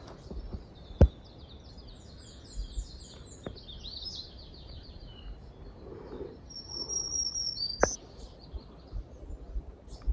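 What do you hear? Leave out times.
Songbirds singing: repeated high trilled phrases and chirps, one after another.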